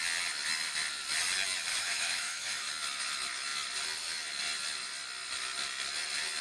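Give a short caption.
Harbor Freight Drill Master mini rotary tool running with a small cut-off wheel, grinding against a nail in a vise: a steady high motor whine over abrasive grinding. The tool is held lightly because it bogs down under pressure, and it cuts through the nail very slowly.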